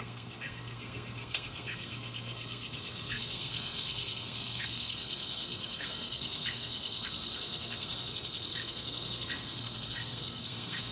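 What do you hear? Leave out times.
Light metallic clicks and taps of a bicycle roller chain and its master link being handled and pressed together by hand.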